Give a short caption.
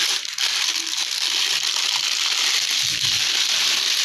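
Plastic wrapping crinkling and rustling steadily as it is handled and pulled off wrapped shelf boards.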